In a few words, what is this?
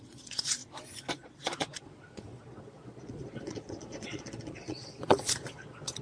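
metal bar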